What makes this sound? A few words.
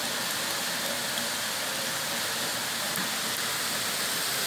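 hail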